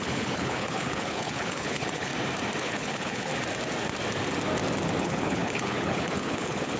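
Electric arc welding: the arc gives a steady crackling hiss as the welder runs a bead along a metal panel.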